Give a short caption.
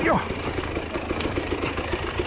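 Enduro motorcycle engine running at low speed on a rocky downhill trail, heard from on the bike, with a steady rumble and rattle.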